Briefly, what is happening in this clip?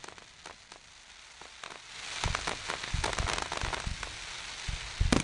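Aerial fireworks display: shells bursting in a string of sharp, irregularly spaced bangs, with stretches of dense crackle between them.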